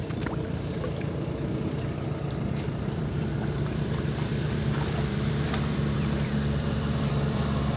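An engine running steadily at a distance: a low drone that grows slightly louder through the second half.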